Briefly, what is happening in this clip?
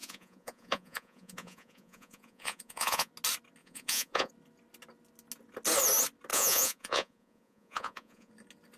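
Wooden boards and blocks being shifted and slid about on a wooden workbench.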